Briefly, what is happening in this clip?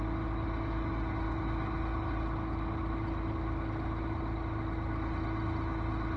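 An engine running steadily at a constant speed while a grain auger carries shelled corn up from a gravity wagon's hopper.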